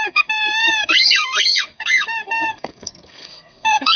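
A dog's rubber squeaky toy squeaked over and over as a miniature schnauzer chomps on it: a quick run of high squeals, some held on one pitch and some rising and falling, then a short pause near the end.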